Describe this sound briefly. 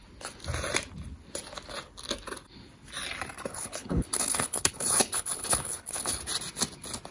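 Handling of a string-tied bundle of paper journaling cards.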